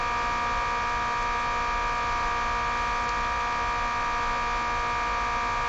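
Steady electrical hum, a constant buzzy drone made of several fixed tones, with nothing else happening.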